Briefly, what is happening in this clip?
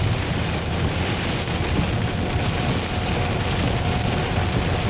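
Heavy rain falling on a car's windshield and roof, heard from inside the car as a steady, even hiss.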